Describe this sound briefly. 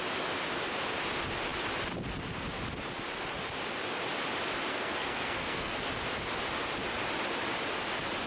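Loud, steady rushing of a creek running high and turbulent below a dam after rain, with wind buffeting the microphone.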